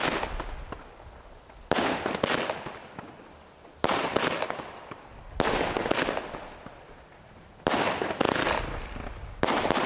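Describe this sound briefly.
Pyroland Ehrencake 16-shot consumer firework battery firing shot after shot.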